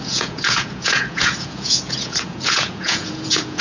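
A deck of tarot cards being shuffled by hand, in short even strokes about three times a second.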